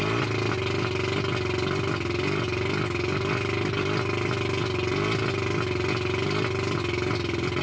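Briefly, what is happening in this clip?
1989 Mercury 100 two-stroke outboard motor running steadily at a fast idle of roughly 1200–1400 rpm, out of the water on its trailer.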